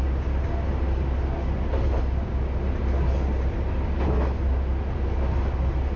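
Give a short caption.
Isumi Railway diesel railcar running along the line.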